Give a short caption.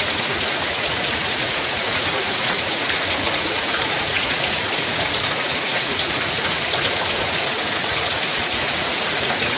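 Steady rain falling on wet gravel and into puddles, with a small stream of runoff water pouring down and splashing into a puddle.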